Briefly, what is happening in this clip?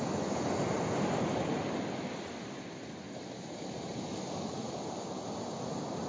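Small waves breaking and washing up a pebble beach.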